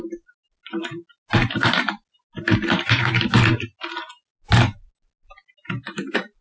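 Typing on a computer keyboard in short bursts of keystrokes with pauses between them; one louder click comes about five seconds in.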